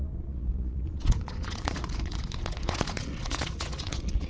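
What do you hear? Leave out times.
Foil wrapper of a trading-card pack crinkling as it is torn open and peeled off the cards.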